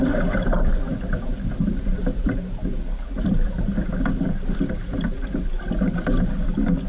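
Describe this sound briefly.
Sea water splashing and sloshing around a metal water-sampling frame as it is lowered into the sea, with occasional light knocks.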